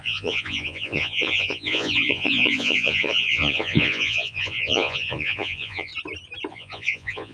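A flock of 12-day-old broiler chicks peeping, many high chirps overlapping without a break, with scattered light knocks among them.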